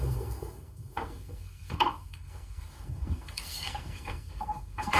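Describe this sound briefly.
Wooden clunks and knocks as a round wooden low table and its loose wooden top are handled and set down on a rug.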